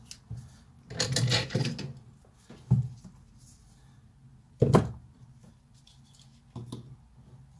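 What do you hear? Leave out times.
Pliers clicking and scraping on the thin welded aluminium seal of a Seagate Barracuda Pro helium hard drive as the seal is peeled off the cover: irregular metallic clicks and clinks.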